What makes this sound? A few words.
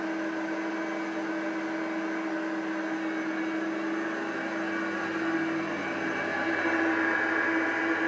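vacuum cleaner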